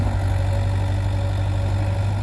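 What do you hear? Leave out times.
Diesel engine of a tracked excavator running steadily with a low hum, with a few short knocks now and then.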